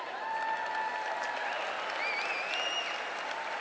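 A large convention-hall audience applauding steadily, with a few faint calls rising over the clapping.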